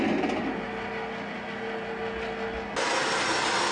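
An electric kitchen blender running with a steady motor whir. It drops to a softer whir with a steady hum about half a second in, then jumps abruptly louder again near the end.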